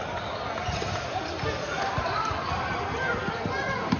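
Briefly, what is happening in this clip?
Basketball game sound in a gym: spectators and players talking and calling out over a ball bouncing on the hardwood floor.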